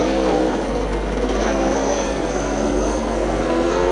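Propeller engine of a homebuilt light aircraft running, its pitch wavering and then rising slowly near the end.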